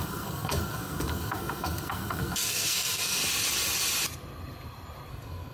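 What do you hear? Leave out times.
A wooden spoon knocks and scrapes against an aluminium frying pan several times while breaking up anchovy fillets in oil.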